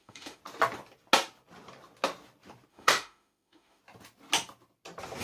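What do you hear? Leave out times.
Hard plastic parts of a Dyson DC41 vacuum cleaner being handled and taken apart: irregular clicks, knocks and rattles.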